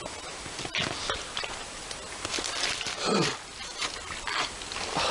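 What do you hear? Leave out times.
Boots squelching and sucking in deep, sinking mud with irregular footsteps, along with a few short grunts and breaths of effort.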